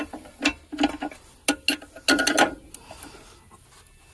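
Ratchet wrench clicking in a few short, uneven strokes with sharp metallic clinks as bolts are run down, stopping about three seconds in.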